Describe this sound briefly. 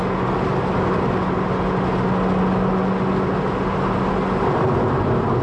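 Car engine running steadily at speed, with road and wind noise, heard from inside the car's cabin.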